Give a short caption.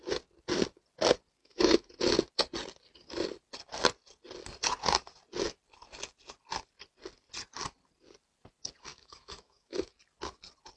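Pieces of hard frozen coloured ice being bitten and chewed close to the microphone.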